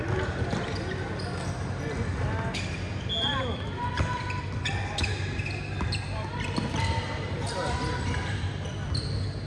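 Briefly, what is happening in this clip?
A basketball game on a hardwood gym court: a ball bouncing and short sharp strikes through the play, with players' and onlookers' voices calling out over a steady low hum.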